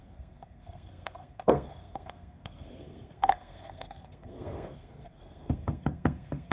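A stick scraping and tapping inside a plastic paint cup to get the last paint out, with light rubbing and scattered clicks and knocks, several in quick succession near the end.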